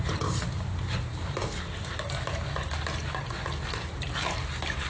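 A steel spoon stirring and pressing blended beetroot, carrot and tomato pulp in a plastic strainer to force the juice through. It comes as a run of quick, irregular wet scrapes and clicks over a low steady hum.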